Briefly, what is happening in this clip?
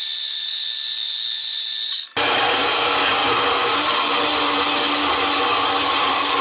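Milling machine cutting metal with a small end mill: a steady, high-pitched cutting whine.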